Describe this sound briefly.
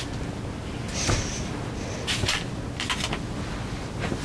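Light handling noise: scattered small clicks and rustles from makeup tools and a hand and arm moving close by.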